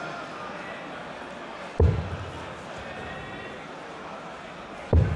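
Two steel-tip darts striking a bristle dartboard with sharp thuds, one a little over one and a half seconds in and the other near the end, over a low murmur of the hall.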